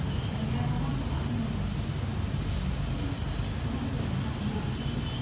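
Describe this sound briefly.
Steady low background rumble.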